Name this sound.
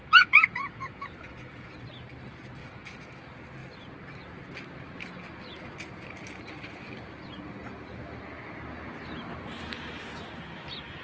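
puppy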